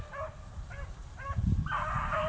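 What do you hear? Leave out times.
A pack of rabbit beagles baying and barking without a break as they run a rabbit.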